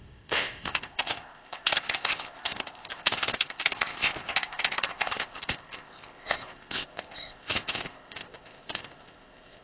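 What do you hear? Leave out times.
Fastening tools driving fasteners into a wooden screen-room frame.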